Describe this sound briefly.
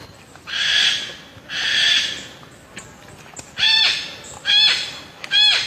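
A pig squealing in distress.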